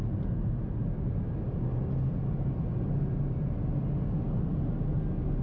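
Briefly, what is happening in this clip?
Steady road and engine noise inside the cabin of an Audi A4 2.0 turbo cruising at highway speed, a low even rumble of tyres and engine.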